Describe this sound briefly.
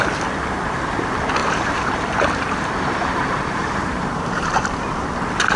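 Steady low wind-and-water noise with a few brief splashes from a hooked cutthroat trout thrashing at the surface close to the bank.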